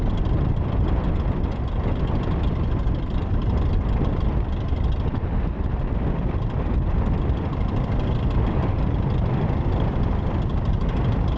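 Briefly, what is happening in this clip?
Piper Cub's engine and propeller running steadily just overhead, mixed with heavy wind rumble on a camera riding on a moving car.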